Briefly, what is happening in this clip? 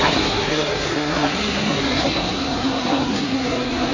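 Motorcycle engine running steadily while riding, heard from a helmet-mounted camera, its pitch easing slightly down.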